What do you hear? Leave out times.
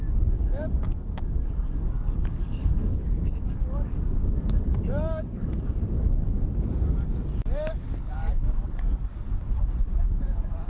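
Wind buffeting the microphone, a steady low rumble.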